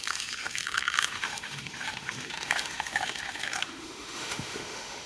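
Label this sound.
pouring water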